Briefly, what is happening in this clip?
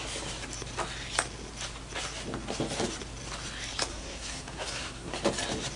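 Stiff fiber-based double-weight photographic prints being leafed through by hand: irregular papery slides, flicks and rustles as each print is drawn off the stack.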